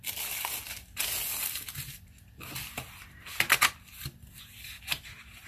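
Clear plastic sleeve crinkling and rustling as it is peeled off a paper notebook insert and the booklet is handled, irregular, with a few sharper crackles about three and a half seconds in.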